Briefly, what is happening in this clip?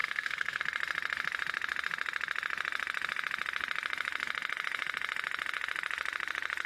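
Candle-fired pop-pop steam engine of a toy locomotive running, its diaphragm pulsing in a rapid, even popping beat that drives the wheels through a hook and sprocket.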